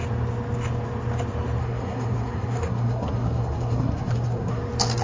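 Paper towel damp with alcohol rubbing over a server's drive backplane circuit board, a faint scratchy wiping, over a steady low hum. A few clicks from handling come near the end.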